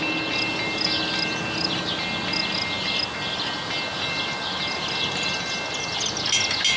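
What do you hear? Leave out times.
Approaching Amtrak passenger train.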